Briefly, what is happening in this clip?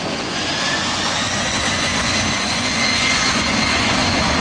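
Boeing 767-200ER's two turbofan engines spooling up to takeoff power.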